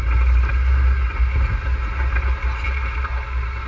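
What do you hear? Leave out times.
ATV engine running as the quad is ridden along a rocky wash, with a heavy low rumble throughout.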